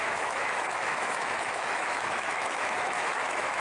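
A large stadium crowd applauding: a steady, dense wash of clapping.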